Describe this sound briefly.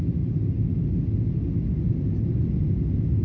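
Steady low rumble of jet airliner cabin noise, engines and rushing air heard from inside the passenger cabin, on approach to land with the flaps extended.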